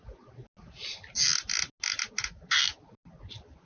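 Hands handling craft materials on a tabletop: a cluster of short scratchy rustles and scrapes starting about a second in, the loudest of them near the middle, then quiet handling.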